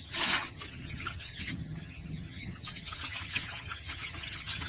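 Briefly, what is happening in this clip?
Steady high-pitched drone of summer insects, with small clicks and taps of bottle and dishes being handled at a table.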